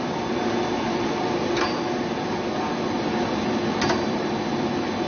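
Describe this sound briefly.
Steady running hum of a plastic film blowing machine and its film winder.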